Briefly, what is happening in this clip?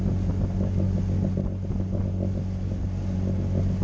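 Suzuki DF20A four-stroke outboard motor running steadily, pushing a small aluminium boat at cruising speed.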